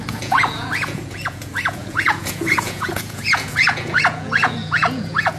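An animal giving a quick run of short, high calls, each a sharp sweep in pitch, about two or three a second, over a steady low hum.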